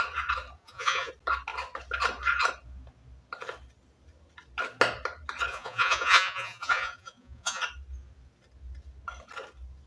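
Metal spoon clinking and scraping against a small glass bowl in short spells with brief pauses, stirring baking soda and water into a paste.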